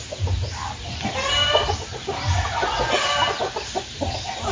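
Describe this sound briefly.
Native chickens and roosters calling at intervals, with clucks and crows.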